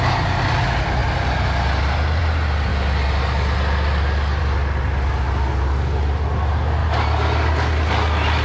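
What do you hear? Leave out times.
Heavy vehicle's engine running steadily with a deep, loud low hum and a broad mechanical rush over it.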